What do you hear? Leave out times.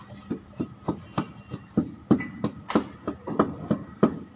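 Sharp knocks of wall tiles being tapped into their bed of adhesive.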